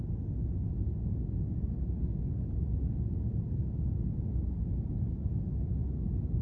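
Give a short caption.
Cabin noise of an Airbus A330-243 climbing just after liftoff: its Rolls-Royce Trent 700 turbofans and the rushing air make a loud, steady low rumble.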